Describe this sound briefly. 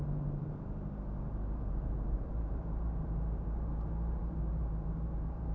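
Renault Clio IV's 1.5 dCi four-cylinder turbodiesel and tyre and road noise heard from inside the cabin while driving, a steady low drone. Its pitch and level shift a few times.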